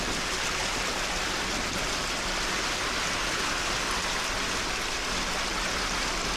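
Water rushing and splashing past the hull of a small houseboat under way, with a low, steady motor hum underneath.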